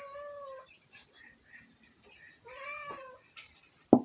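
A cat meowing twice, each meow rising and falling in pitch, with a single sharp knock about three and a half seconds in.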